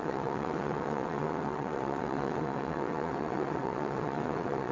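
Steady cabin noise of an Airbus A320-214 on descent: the rush of air over the fuselage and the hum of its CFM56 engines, unchanging throughout.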